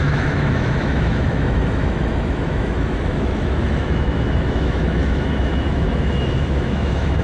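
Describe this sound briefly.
Airbus A321neo's Pratt & Whitney geared turbofan engines heard from a distance.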